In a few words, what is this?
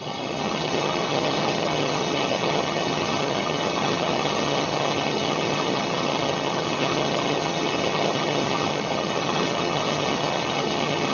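stream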